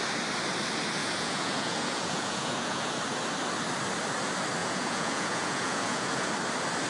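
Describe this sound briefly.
Fast white water rushing down a dam's concrete spillway chute: a loud, steady rush with no let-up.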